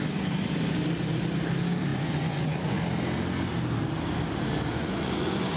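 Road traffic passing close by: motorcycles, scooters and a truck, with a steady low engine hum that weakens in the last couple of seconds.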